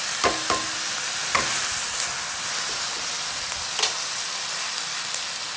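Kailan and shallots sizzling in a wok just off the heat, with a wooden spatula knocking against the wok four times as the vegetables are turned, three knocks in the first couple of seconds and one about four seconds in.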